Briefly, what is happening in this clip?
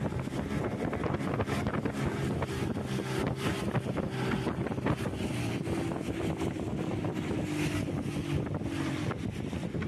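A boat's engine running steadily under way, over the rush of wind on the microphone and water against the hull.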